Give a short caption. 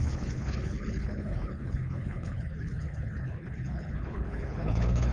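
Road traffic heard from a moving car: a steady engine and road rumble.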